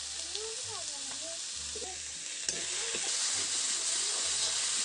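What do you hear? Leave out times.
Onion-tomato masala frying in hot oil in a kadhai, sizzling while a perforated metal ladle stirs it and scrapes across the pan.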